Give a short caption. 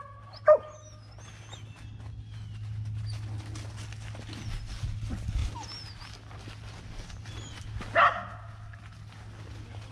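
Squirrel dog barking.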